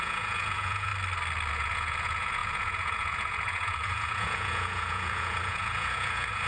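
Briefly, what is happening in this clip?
Caged dirt-track racing kart's small engine running at low speed, heard from a camera mounted on the car: a steady drone under a constant rush of noise, its pitch shifting up and down a little now and then.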